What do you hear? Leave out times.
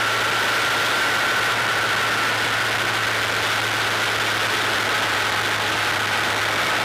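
Formula 2000 open-wheel race car's engine running hard at speed on track, very loud, its pitch sagging and climbing slowly a few times, over heavy wind rush on the microphone.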